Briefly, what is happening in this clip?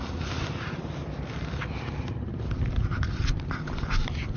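Fishing rod and reel being handled and cast.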